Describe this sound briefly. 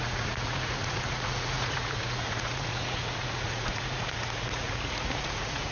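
Heavy, steady rain falling on the lake surface and the kayak.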